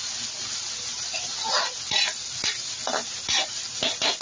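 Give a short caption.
Diced potatoes and carrots sizzling in oil in a wok, with a steady hiss. A spatula scrapes and clicks against the pan in bursts of stirring.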